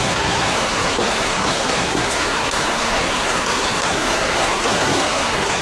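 Steady rain falling, an even hiss with scattered individual drops ticking now and then.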